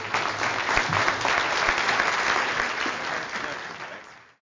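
Audience applauding, many hands clapping together; it thins out toward the end and cuts off abruptly.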